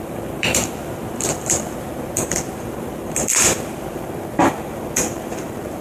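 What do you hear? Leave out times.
Sporadic small cracks, clicks and snaps of Dungeness crab shell being picked apart by hand, mixed with close-up chewing and mouth sounds.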